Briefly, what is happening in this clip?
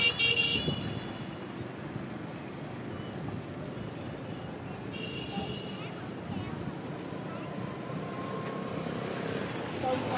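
Street traffic noise with motorbike horns beeping in short bursts.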